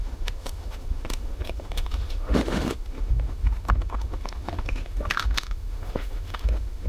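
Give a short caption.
Close-miked biting and chewing of a flaky layered pastry, with irregular crisp crunches.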